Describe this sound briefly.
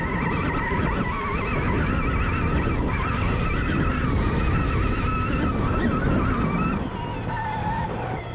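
Stark Varg electric dirt bike's motor whining as it is ridden, its pitch rising and falling with throttle and speed, over a steady rush of noise.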